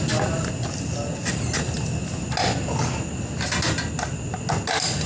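A handful of sharp clicks and light clinks, a second or so apart, as a multimeter, its test leads and tools are handled.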